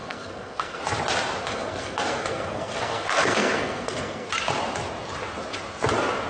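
Badminton rackets striking a shuttlecock in a fast doubles rally: a series of sharp hits, about one a second, six in all.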